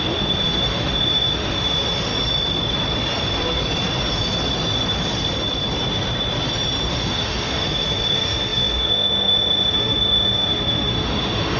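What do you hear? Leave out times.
Freight cars of a CSX freight train rolling past over an elevated steel viaduct, a steady loud rumble and clatter of wheels on rail.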